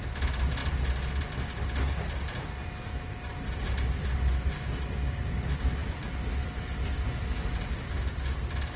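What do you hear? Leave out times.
Passenger train running along the track, heard from inside the carriage: a steady low rumble with the occasional click of the wheels.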